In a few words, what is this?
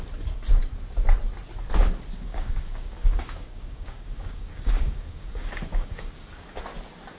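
footsteps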